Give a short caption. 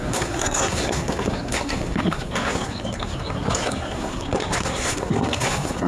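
Foley movement sounds: irregular short clicks, knocks and scuffs of soldiers' boots, kit and rifle as they crouch and shift.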